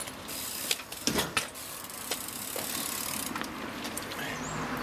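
A bicycle rolling over paving slabs: a steady rumble of tyres on the pavement, with a few sharp mechanical clicks.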